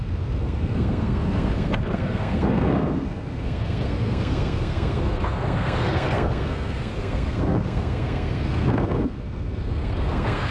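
Wind rushing over the camera microphone in fast paraglider flight: a loud, low buffeting, with hissing surges every few seconds.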